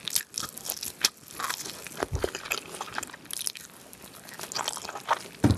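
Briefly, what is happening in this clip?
Close-miked eating of a grilled pork back rib: rapid crunchy clicks and crackles of biting and chewing meat off the bone, with a few short dull thumps along the way.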